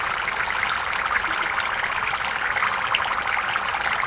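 Keema samosas deep-frying in hot oil in a steel pan: a steady crackling sizzle of bubbling oil, full of tiny pops.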